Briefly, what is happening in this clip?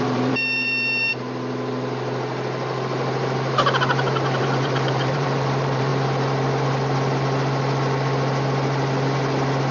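Helicopter engine and main rotor running on the pad, heard from inside the cabin.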